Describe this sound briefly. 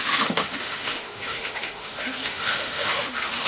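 Small steel trowel scraping and scooping wet cement mortar, an uneven run of short scrapes and dabs.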